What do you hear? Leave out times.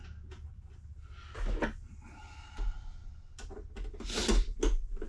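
Plastic housing of a Honeywell HZ510 space heater being handled and screwed back together: scattered clicks and knocks with brief scraping.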